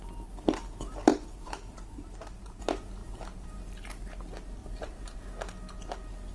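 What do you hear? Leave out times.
Close-miked biting and chewing of jengkol (dogfruit) slices dipped in sambal.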